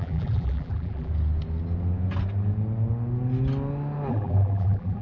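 A vehicle engine accelerating, its pitch climbing steadily for about four seconds, then dropping sharply and holding steady at a lower pitch, with low wind rumble on the microphone.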